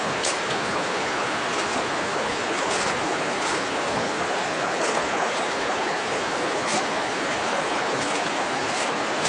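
Steady rushing of flowing creek water, with a few faint clicks.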